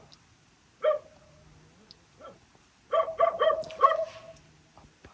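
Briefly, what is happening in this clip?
Dog barking in runs of short barks.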